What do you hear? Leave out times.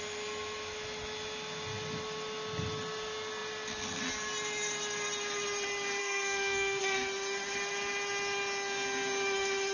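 Small handheld rotary tool with a fine burr grinding into porous stone: a faint, steady high whine that wavers slightly in pitch.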